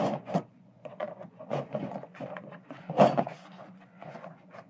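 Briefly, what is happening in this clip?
Metal hand tools clattering and scraping in the trays of a plastic tool case as it is rummaged through: an irregular run of knocks and clicks, with scraping and rubbing between them.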